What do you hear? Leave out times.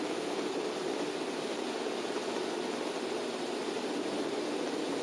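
Steady engine and road noise inside a moving shuttle bus, with tyres on a wet road.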